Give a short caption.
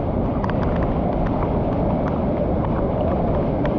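Steady, loud rush of muddy floodwater pouring over a low weir and churning in the pool below.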